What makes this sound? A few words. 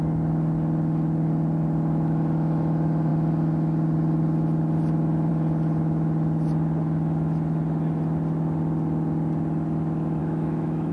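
boat engine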